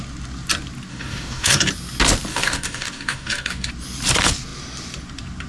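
Pliers clicking and clinking against a bronze ground clamp on a copper water pipe: a handful of sharp metallic knocks, the loudest about two seconds in and again about four and a half seconds in.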